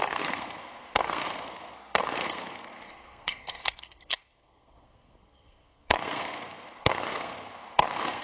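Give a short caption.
Semi-automatic pistol shots fired in fast pairs and strings, each crack trailing off in echo, with short pauses between strings. Three brief high-pitched beeps stand out among them.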